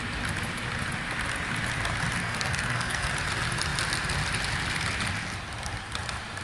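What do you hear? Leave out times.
Model electric trains running on layout track: a steady rushing rumble of wheels and motors peppered with rapid small clicks over the rail joints.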